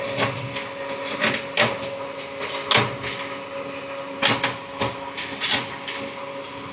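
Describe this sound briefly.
Irregular sharp metallic clicks and clinks as metal duct clamps are handled and fitted around the flanges of an aircraft engine bleed valve, over a steady faint hum.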